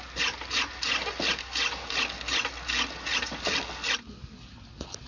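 Hand-cranked saag cutter chopping fresh mustard greens: a rhythmic rasping crunch of blade strokes, about three a second, which stops about three and a half seconds in, followed by a few faint clicks.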